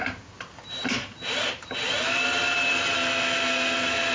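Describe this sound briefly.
Cordless drill driving a screw slowly into a wooden board, without pre-drilling: a few knocks as the board and drill are handled.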